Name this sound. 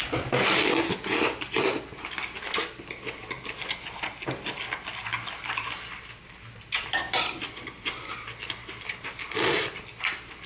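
spoon and bowl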